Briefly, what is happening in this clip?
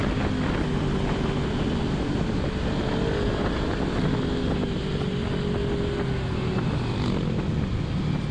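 Motorcycle engine under way on the open road.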